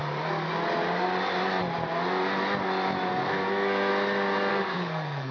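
Off-road 4x4's engine revved hard and held at high revs for about five seconds, then dropping back toward idle near the end.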